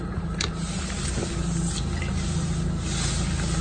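Steady low hum inside a car cabin, with a couple of sharp clicks in the first second as the phone is handled.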